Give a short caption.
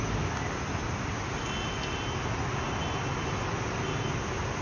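Steady outdoor background rumble.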